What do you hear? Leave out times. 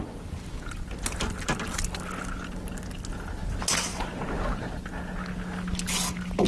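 A freshly landed perch being handled: scattered knocks and light wet handling noises.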